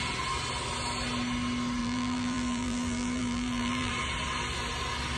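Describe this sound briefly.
A handheld lawn power tool running steadily at a distance, a constant motor drone with an even whine over it.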